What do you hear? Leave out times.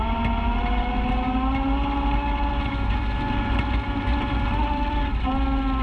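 Side-by-side UTV engine running under throttle as it drives a dirt trail, its pitch dipping and climbing again several times as the driver lets off and gets back on the gas, over a steady low rumble.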